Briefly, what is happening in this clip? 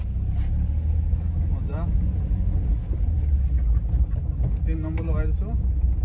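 A small pickup truck's engine and drivetrain running while driving, heard from inside the cab as a steady low rumble.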